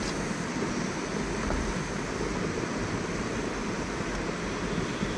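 River water flowing and rushing steadily, with one small click about one and a half seconds in.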